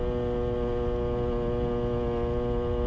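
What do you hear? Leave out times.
Tomos XL 45 moped's small two-stroke engine running under way through a Tecno Bullet exhaust.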